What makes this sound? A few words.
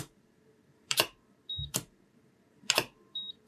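thickness gauge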